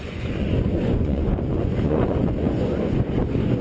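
Wind buffeting the microphone of a head-mounted GoPro Hero HD as the skater glides, a steady low rumble that grows louder about half a second in.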